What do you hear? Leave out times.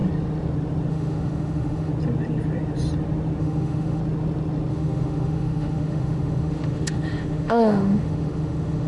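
Car idling while it warms up in the cold, heard from inside the cabin as a steady low hum.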